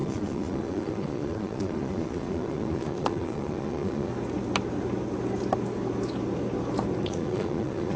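A steady low hum, with a few faint sharp clicks scattered through the middle.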